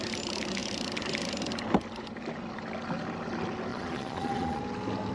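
Outboard motor running steadily as the boat trolls slowly, with water and wind noise around it. There is one sharp knock about one and a half seconds in, and a faint thin whine that rises slightly toward the end.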